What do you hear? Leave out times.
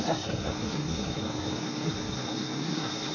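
Narrow-gauge steam train in motion: a steady rumble and rattle of the locomotive and wheels over the track.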